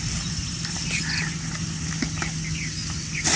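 Thin plastic carrier bag crinkling as it is handled, starting near the end. Before it, a low steady hum with a few faint chirps and small clicks.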